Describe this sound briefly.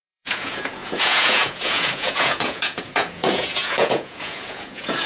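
A metal hand trowel scraping through and scooping sifted sand, with several sharp taps among the scrapes.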